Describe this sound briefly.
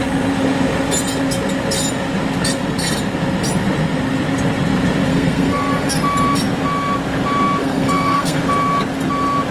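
Case 650M WT crawler dozer's diesel engine running steadily.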